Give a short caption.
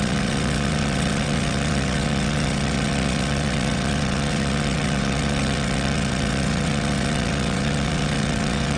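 Yamaha PowerStroke 3100 pressure washer's gasoline engine running steadily.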